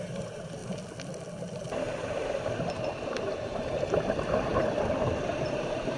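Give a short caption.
Scuba diving heard underwater: a diver's regulator breathing.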